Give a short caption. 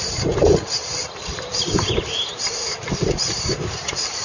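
Hand pump being worked in repeated strokes to raise a telescopic camera mast.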